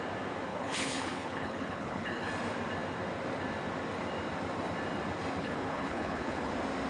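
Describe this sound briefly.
VIA Rail P42 diesel locomotive, a GE P42DC with a 16-cylinder diesel, running steadily as it pulls a passenger train out of the station.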